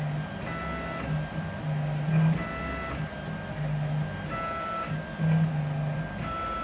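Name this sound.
3D printer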